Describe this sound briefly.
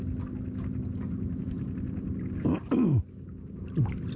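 Steady hum of a boat's motor with a low held tone.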